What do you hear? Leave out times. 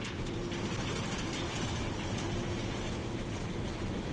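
Roller coaster train rolling out of the station and up the lift hill, heard from the front car: a steady mechanical rattle of the train and lift, with a steady hum through most of the climb.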